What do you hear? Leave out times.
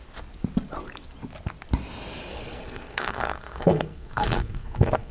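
Ice cubes from a purple iced drink being bitten and chewed close to a clip-on microphone: many short sharp crunches throughout, with a few longer sips or gulps of the drink between them.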